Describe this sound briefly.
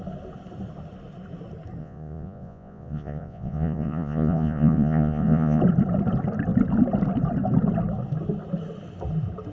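Scuba diver breathing through a regulator underwater.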